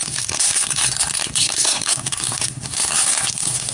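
Crinkling and tearing of a trading-card pack wrapper being ripped open and crumpled by hand, a dense run of quick crackles.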